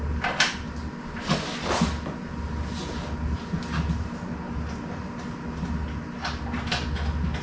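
Short scraping and knocking handling sounds, a few scattered strokes, as hands work on an e-bike's parts and packaging, over a steady low hum.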